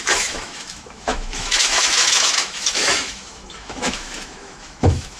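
A long tube of stainless steel TIG welding rods being pulled free from a stack of rods and poles. Short scrapes come first, then a louder scraping rustle lasting about two seconds, and a single sharp knock near the end.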